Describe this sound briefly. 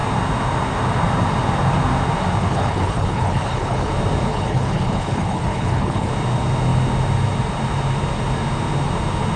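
Solid-state pulse charger's coil set giving a slight, steady hum while it pulses 300-plus-volt spikes into lead-acid batteries to desulfate them, heard over a steady hiss of background noise.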